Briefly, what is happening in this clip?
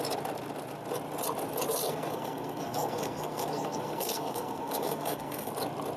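A small vehicle engine running at a steady speed while travelling, with scattered clicks and knocks over the hum.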